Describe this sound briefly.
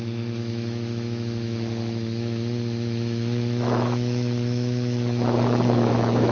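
Multirotor drone's motors and propellers humming steadily.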